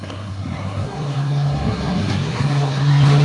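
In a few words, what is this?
vehicle engine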